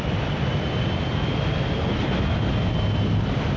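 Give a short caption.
Steady wind rush and road noise from a BMW K1200GT motorcycle under way on a wet road in the rain, with a low rumble underneath.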